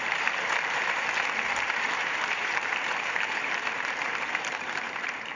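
Large audience applauding steadily, dying away near the end.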